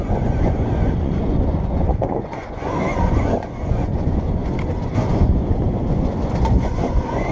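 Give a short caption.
A KTM Freeride E electric dirt bike ridden over a rough dirt trail, heard from an on-board camera: loud wind and ground rumble on the microphone, with a faint high motor whine that comes and goes.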